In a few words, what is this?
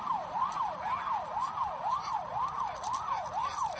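police siren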